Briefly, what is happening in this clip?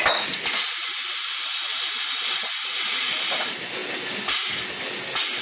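CBK PI-6-6 portable inline bottle filler-crowner running.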